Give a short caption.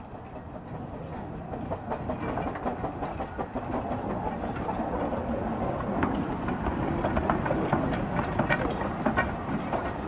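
Narrow-gauge steam locomotive, Talyllyn Railway No. 7 'Tom Rolt', and its train of carriages running slowly past, wheels clicking over the rail joints.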